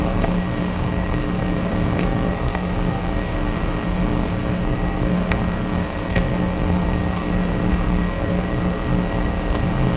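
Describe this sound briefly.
Computer mouse clicking now and then over a steady electrical hum with many overtones.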